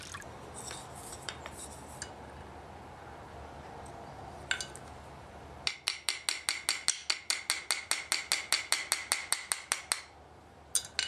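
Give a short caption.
Stream water trickling over stones.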